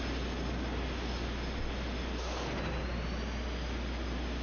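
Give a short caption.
Flight-simulator engine sound of a Bombardier CRJ regional jet's rear-mounted turbofans in the climb after takeoff: a steady jet rumble with a thin high whine.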